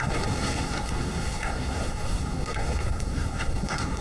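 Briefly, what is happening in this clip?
Cutlery clinking and scraping against a plate as food is stirred and picked at.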